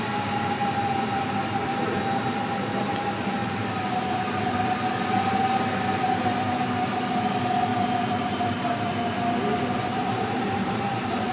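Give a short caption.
Motors of a scratch-built radio-controlled VC-10 model airliner in flight, giving a steady high whine that wavers slightly in pitch.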